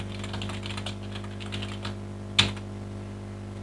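Typing on a computer keyboard: a quick run of soft keystrokes for about two seconds, then one louder click a little later, over a steady low electrical hum.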